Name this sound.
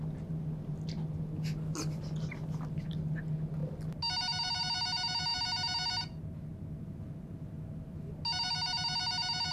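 telephone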